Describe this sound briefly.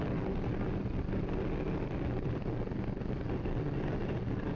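New York City subway train (4 train) running at speed through the tunnel, a loud, steady noise of wheels on rail and car motion.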